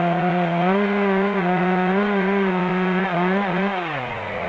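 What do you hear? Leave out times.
Two-stroke chainsaw at full throttle, cutting into a standing conifer trunk behind an open face notch, as in the felling cut.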